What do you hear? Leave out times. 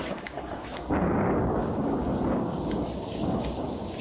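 Thunder in a Highveld thunderstorm over steady rain.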